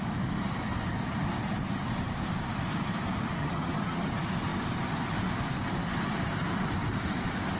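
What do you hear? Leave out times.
Yanmar 82 rice combine harvesters running steadily while cutting rice, a loud continuous engine and machinery noise.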